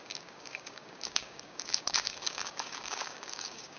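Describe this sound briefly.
Thin clear plastic wrapper crinkling and crackling as it is pulled off a small plastic toy.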